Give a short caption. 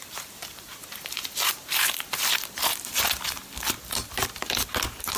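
Light-green slime being kneaded, squeezed and stretched by hand, giving rapid clicking, popping and crackling in bursts with short pauses between them.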